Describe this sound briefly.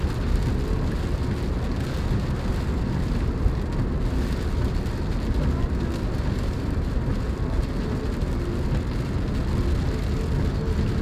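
Steady running and road noise heard inside a Chevrolet Spark's cabin as it drives.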